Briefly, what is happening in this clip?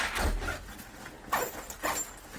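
Scattered knocks, clicks and rustles of objects being handled.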